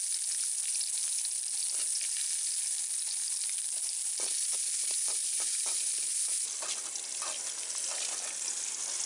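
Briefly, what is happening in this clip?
Chopped onions sizzling as they go into hot oil in a metal kadai, stirred with a slotted metal ladle that scrapes and clinks against the pan.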